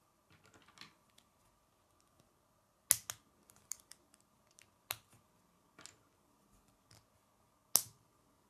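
K'nex plastic rods and connectors snapping together in the hands: a handful of sharp clicks a second or so apart, the loudest about two and a half seconds in and again near the end, with light plastic handling rattle between them.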